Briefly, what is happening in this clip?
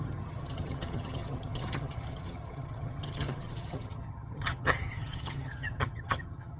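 Light scattered taps, scrapes and rattles of kittens playing.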